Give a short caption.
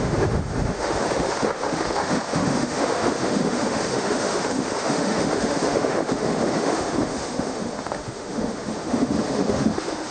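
Continuous rushing wind noise buffeting the microphone on a moving dog sled, with no clear single event standing out.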